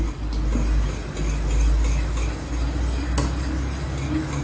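Wire whisk stirring a thickening milk-and-cornstarch custard in a stainless steel saucepan, over a low steady hum. The whisk clinks lightly against the pan twice, about three and a half seconds in and near the end.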